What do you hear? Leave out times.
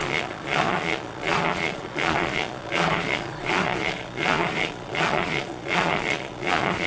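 Hotpoint washer-dryer running.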